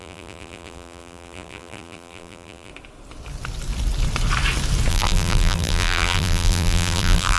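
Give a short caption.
Wood fire crackling.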